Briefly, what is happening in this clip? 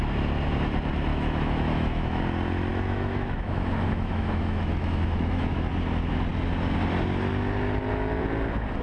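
Motorcycle engine heard from on board while riding a twisty road: it climbs in pitch as the bike accelerates out of the bends, several times over, and holds steadier between them, with a constant rush of wind on the microphone.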